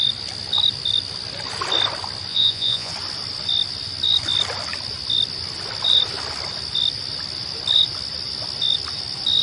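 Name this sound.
crickets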